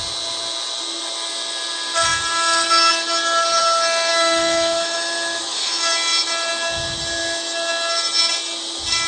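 DeWalt router running steadily, then from about two seconds in cutting into wood, getting louder and rougher with its pitch shifting under load.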